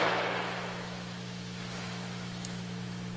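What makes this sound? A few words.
pistol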